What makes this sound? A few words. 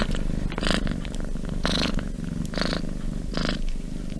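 cat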